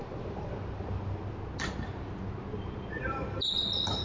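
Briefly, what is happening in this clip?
Basketball shoes squeaking on a hardwood gym floor.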